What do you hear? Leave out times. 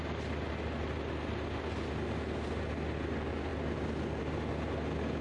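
Fire engine running steadily: a loud, unbroken low hum under a broad roar.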